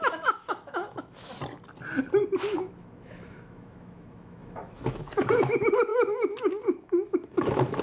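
A person laughing in quick, high-pitched bursts of "ha-ha", once just after the start and again, longer, from about five to seven seconds in, with two short breathy bursts in between.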